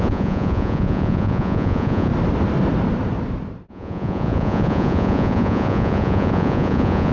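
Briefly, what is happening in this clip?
Large ocean waves breaking: a steady, dense rush of surf.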